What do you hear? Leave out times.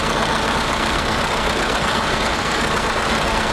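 Vintage farm tractor engine running steadily and loudly close by.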